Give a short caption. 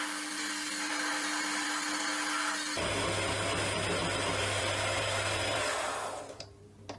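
Small metal lathe running with a steady hum while a turning tool cuts a small metal pin.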